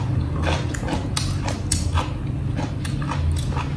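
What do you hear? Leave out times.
Monkeys chewing and biting into food: a continuing run of sharp crunching clicks, over a low steady hum.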